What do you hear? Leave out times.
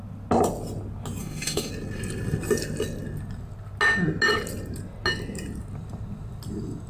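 Metal fork and spoon clinking and scraping against a plate while noodles are eaten.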